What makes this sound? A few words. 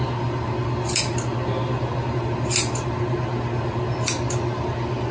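scissors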